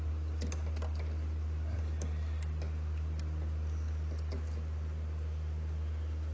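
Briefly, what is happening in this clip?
A steady low hum that runs unchanged throughout, with a few faint, separate clicks and taps on top.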